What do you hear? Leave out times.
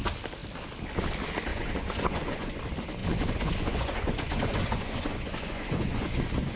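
Mountain bike riding a rough dirt singletrack, heard from an action camera on the bike or rider: a constant clatter of tyres, chain and frame over roots and stones, with irregular sharp knocks.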